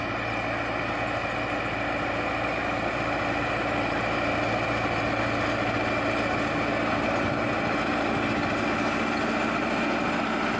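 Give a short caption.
Massey Ferguson 385 tractor's diesel engine running steadily under load as it pulls a potato planter through the ridged field.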